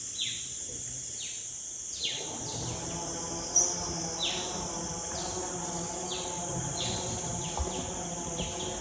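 Forest ambience: a steady high-pitched insect drone, with short falling calls repeating about once a second.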